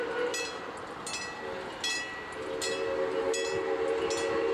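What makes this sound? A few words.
steam locomotive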